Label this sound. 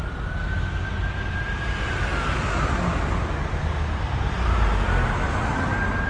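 ambulance siren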